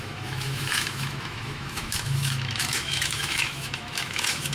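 Paper and plastic packaging crinkling as it is handled: a long paper invoice being unfolded and the plastic mailer moved, giving a series of sharp crackles over a steady low hum.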